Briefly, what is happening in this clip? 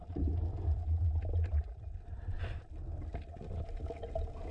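Water noise picked up by an underwater camera.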